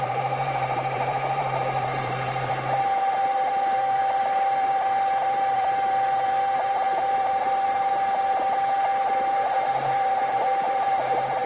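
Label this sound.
lathe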